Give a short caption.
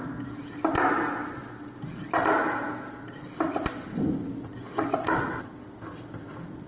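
A bar magnet stroked repeatedly along a straightened steel paperclip wire on a table to magnetize it.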